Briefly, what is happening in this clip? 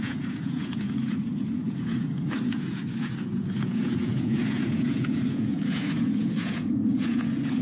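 Hand pruners cutting English ivy vines at the base of a tree: scattered short, crisp snips and rustles of stems and leaves as the vines are cut and pulled, over a steady low background rumble.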